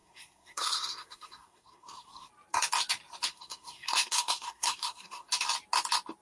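Small hard pieces rattling and clicking inside a plastic bottle as it is handled and shaken. The clicks are sparse at first and come thick and fast from about two seconds in.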